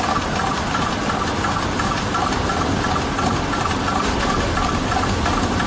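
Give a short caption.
STARPOWER QX6 mini hot-air Stirling engine running on its methylated-spirit burner, its moving parts making a faint, quick, even ticking.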